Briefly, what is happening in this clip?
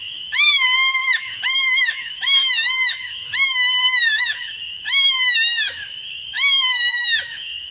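Porcupine in a tree screaming in a long series of cries, which the uploader takes for the noise it makes while masturbating.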